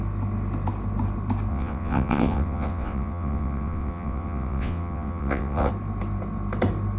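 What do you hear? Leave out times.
Small, sharp, irregular clicks and ticks of a precision screwdriver turning pentalobe screws out of a MacBook Air's aluminium bottom case, with now and then a screw set down in a tray; some clicks come in quick clusters.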